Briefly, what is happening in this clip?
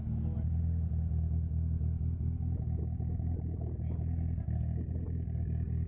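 Mitsubishi Lancer Evolution's turbocharged four-cylinder engine idling steadily with exhaust smoking.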